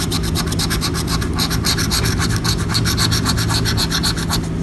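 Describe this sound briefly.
A coin scratching the coating off a lottery scratch-off ticket in quick back-and-forth strokes: a long run, a brief pause, a short burst, another pause.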